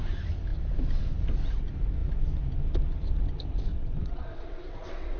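Low, steady rumble of a moving car heard from inside the cabin, with a few light clicks. About four seconds in the rumble falls away and a quieter, different background takes over.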